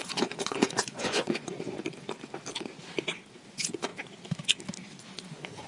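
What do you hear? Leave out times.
Close-miked crunching and chewing of a crumbly chalk block coated in creamy wet paste. Many sharp crisp crunches and crackles come one after another, with wet, sticky mouth sounds between them.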